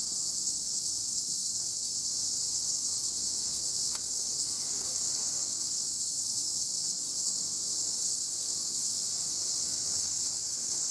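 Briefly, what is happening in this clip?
Cicadas singing in a dense, steady chorus: a continuous high-pitched buzz that never lets up.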